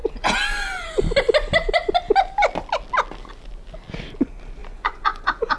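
A high squeal sliding down in pitch, then a run of quick laughter. More short laughs come near the end.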